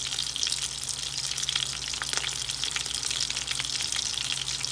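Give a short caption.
Ground beef-and-pork hamburger patties frying in their fat in a non-stick frying pan: a steady sizzle full of fine crackles and pops.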